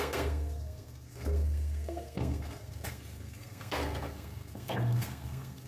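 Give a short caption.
A spatula stirring and scraping thick chicken curry in a metal pan on a gas stove.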